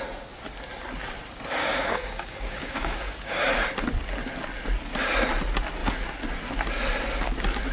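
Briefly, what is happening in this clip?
Insects chirring steadily in a high, fast-pulsed trill.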